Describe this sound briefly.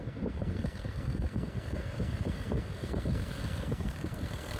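Tao Tao T-Force 110cc youth ATV's small engine running as the quad is ridden, its pitch rising and falling as the rider speeds up and slows. The sound jumps suddenly a few times.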